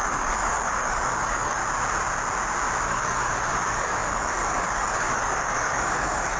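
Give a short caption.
RC Logger RC EYE One Xtreme quadcopter's electric motors and propellers running in flight, heard through its onboard camera as a steady buzz with a high whine.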